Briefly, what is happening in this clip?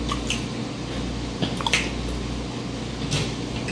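Soft wet chewing and lip-smacking from people eating, a few short clicks spread through, over the low steady hum of a running dishwasher.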